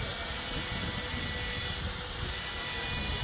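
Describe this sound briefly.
Steady hiss and drone of construction machinery, including a pneumatic air-powered carving tool working a stone pillar, with a thin high whine over the noise.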